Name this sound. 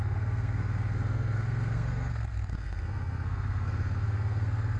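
motorcycle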